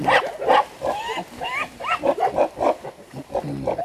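Male mountain gorillas calling during an interaction: a rapid series of short, harsh calls, some sliding up and down in pitch.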